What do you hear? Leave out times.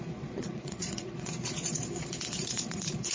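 Plastic shrink-wrap on a deck of trading cards crinkling and tearing as it is picked at and peeled off by hand.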